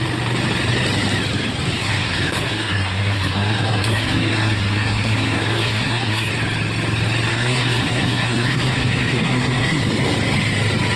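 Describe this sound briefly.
A vehicle's engine running with a steady low hum, with road noise as it travels over a rough, rocky dirt road.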